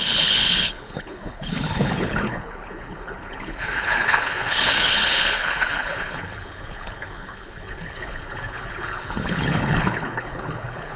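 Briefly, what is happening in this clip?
Scuba diver breathing through a regulator underwater.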